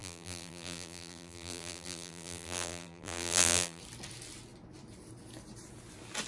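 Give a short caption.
Clear plastic packaging crinkling and rustling as a rolled diamond-painting canvas kit is unwrapped by hand.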